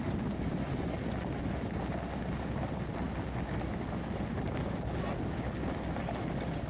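1979 Chevy K10 pickup driving steadily along a gravel road: tyres crunching over gravel under the truck's engine noise, with wind buffeting the microphone.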